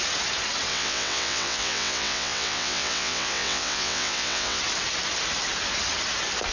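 Steady heavy rain falling, an even hiss. Near the end a single sharp, loud thud cuts through it.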